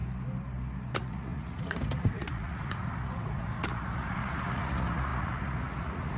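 A motor cruiser's engine running steadily at low revs as the boat manoeuvres slowly out of its mooring, with a few sharp clicks in the first four seconds.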